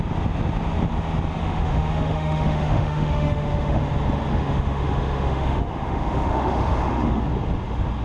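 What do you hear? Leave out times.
2003 Porsche 996 Carrera's flat-six exhaust through 'Gundo-hack' modified mufflers, accelerating through three gears.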